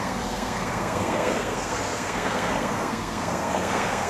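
Handheld gas torch burning with a steady rushing hiss, its flame played along the cracked cut in a sheet of laminated glass to heat it until the glass flexes open at the cut. The noise rises and falls slightly.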